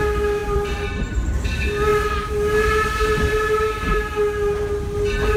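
Torch Lake steam locomotive's whistle blowing long blasts. One blast ends about a second in, and a second long blast follows about half a second later and lasts nearly four seconds, over the low rumble of the train running.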